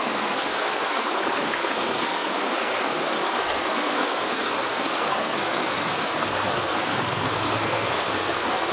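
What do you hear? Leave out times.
Shallow, rocky river flowing over boulders in small rapids: a steady rush and babble of water.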